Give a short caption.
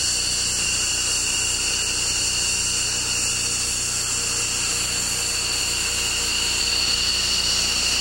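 F-15 fighters' jet engines idling on the flight line: a steady, high-pitched whine with several tones.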